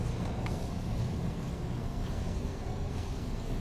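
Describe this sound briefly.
Onions, tomatoes and spices frying on a large flat iron tawa under a loud, steady low rumble, with voices in the background.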